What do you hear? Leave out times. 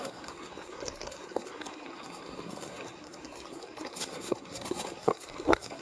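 Mountain bike rolling downhill on a gravelly dry stream bed: a steady crunch of tyres on grit with frequent sharp knocks and rattles as the bike runs over bumps.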